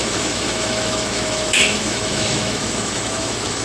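Pot of just-cooked spinach and rice still hissing softly after the heat is turned off, as a plastic spatula stirs through it. A sharp tap comes a little under two seconds in, and the spatula knocks twice against the pot near the end.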